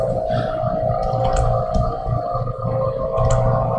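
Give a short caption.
A steady droning hum with several held tones, overlaid by scattered light clicks from working at a computer with a pen tablet and keyboard.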